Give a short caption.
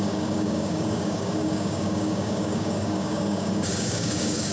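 Curry masala sizzling as it fries in a metal pan.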